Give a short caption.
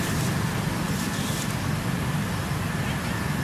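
Steady low rumbling background noise.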